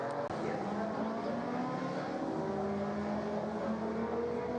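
Several classic racing car engines running at once under acceleration, their pitches climbing steadily and overlapping.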